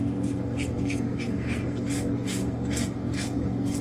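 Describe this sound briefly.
Rockwell 6S safety razor with a Gillette Permasharp blade scraping through lathered stubble.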